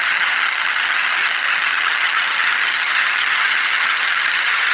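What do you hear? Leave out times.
Waterfall pouring onto rocks close by: a steady, loud rush of falling water and spray.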